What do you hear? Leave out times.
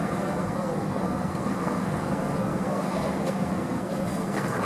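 Ambulance engine idling steadily close by.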